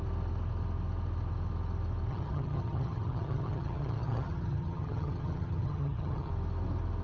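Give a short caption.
Farm tractor's diesel engine running steadily while pulling a brush hog rotary mower.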